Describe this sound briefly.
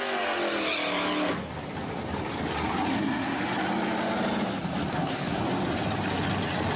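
Drag-racing car engines revving hard for water-box burnouts.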